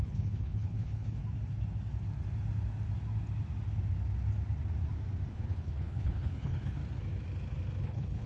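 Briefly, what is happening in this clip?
Cars driving past one after another as they pull away through an intersection.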